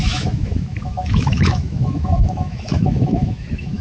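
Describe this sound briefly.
A shovel scraping and slopping through wet cement mix on hard ground, in irregular strokes.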